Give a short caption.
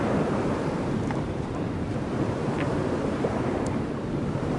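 Field recording of waves washing in.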